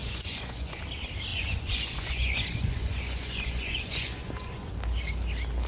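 Small songbirds chirping and calling in quick, overlapping short notes, over a steady low rumble.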